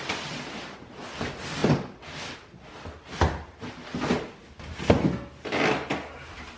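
A large cardboard carton being slid up and lifted off an air compressor, the cardboard scraping and rubbing against the packaging, with an irregular string of scrapes and dull knocks.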